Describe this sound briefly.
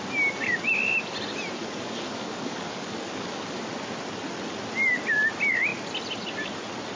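Steady rushing of a woodland stream's small cascade.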